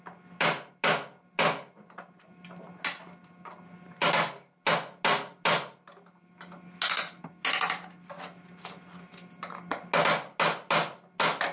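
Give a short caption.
Hammer striking the hooped handle of a chisel, chopping dovetail waste along the baseline in a hardwood board.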